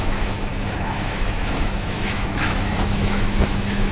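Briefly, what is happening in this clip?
A cloth wiping a whiteboard clean, in repeated rubbing strokes, over a steady low hum.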